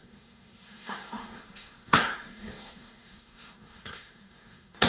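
A cardboard shipping box being cut open and handled: short scrapes and rustles of a blade and cardboard, with two sharp, loud snaps about three seconds apart, one about two seconds in and one near the end.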